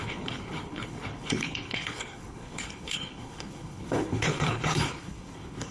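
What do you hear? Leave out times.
Light clicks and knocks of plastic and metal parts as a laser level's wall-mount bracket is handled and taken off.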